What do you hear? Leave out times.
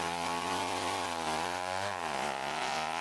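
A motor vehicle engine runs loudly at a steady pitch, with three brief sharp rises and falls in pitch.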